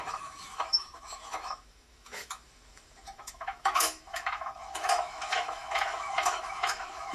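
Hand-cranked cable winch of a restored 1959 Tonka dragline toy being turned to wind in the cable. It gives a run of irregular metallic clicks over a steady tone, and the loudest click comes near the end.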